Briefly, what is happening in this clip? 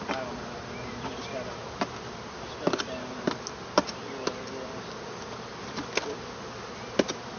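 A swarm of Africanized honey bees buzzing steadily around a hive opened up inside a house wall, with scattered knocks and scrapes as the comb is worked out of the cavity by hand.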